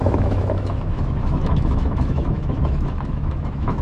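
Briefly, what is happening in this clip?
A vehicle driving on the road while towing a loaded equipment trailer: a steady low engine drone under tyre and road noise.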